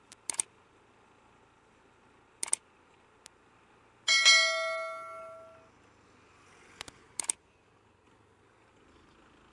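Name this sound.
metal clang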